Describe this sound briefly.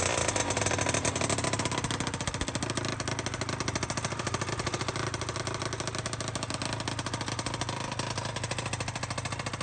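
Peugeot Jetforce scooter's two-stroke engine running through a Tecnigas RS2 expansion-chamber exhaust.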